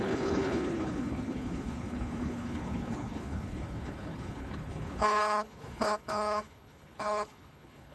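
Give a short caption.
Heavy diesel trucks driving past.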